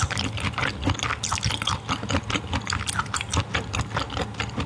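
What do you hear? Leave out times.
Close-miked chewing of raw filefish sashimi.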